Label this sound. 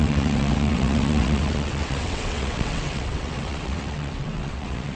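boat engine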